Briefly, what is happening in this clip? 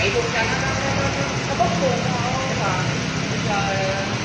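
Fuel-injected scooter engine idling steadily, a low even hum, with faint voices in the background.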